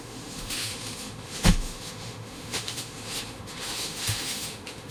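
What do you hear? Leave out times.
Saree cloth rustling and swishing as it is handled and unfolded.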